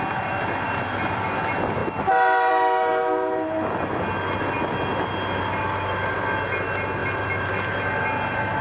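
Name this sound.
train horn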